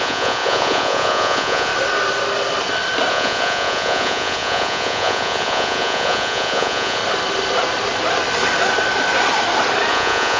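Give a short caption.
Robot vacuum cleaner running: the steady whir of its suction fan and brush motors with a faint steady whine on top.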